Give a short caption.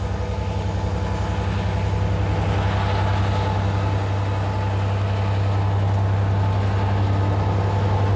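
Class 67 diesel-electric locomotive's two-stroke V12 running as it hauls its train of coaches in, the steady low engine drone growing louder as it draws close and passes.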